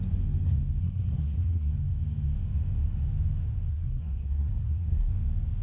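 Jeep engine running with a steady low rumble while crawling over rocks.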